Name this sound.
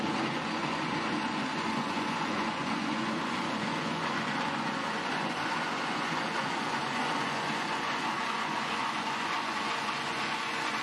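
cordless drill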